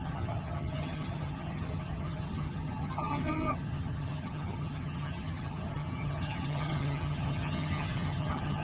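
Steady low rumble of a nearby motor vehicle engine running, growing stronger about two-thirds of the way through. A person's short call cuts through about three seconds in, and another comes near the end.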